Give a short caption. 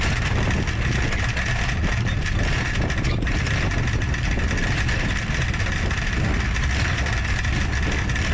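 Wind on an action-camera microphone and tyre noise from a trike rolling along a paved path: a steady, even rush with a faint steady high tone running through it.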